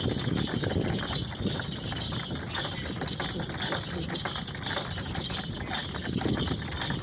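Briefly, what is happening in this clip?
Camel-drawn cart rolling along a paved road: a steady rumble with continual rattling and clinking from the cart and the camel's harness.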